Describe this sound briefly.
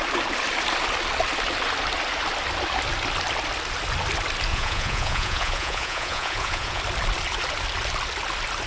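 Moorland brook running over rocks: a steady rush of flowing water, with a few short low bumps here and there.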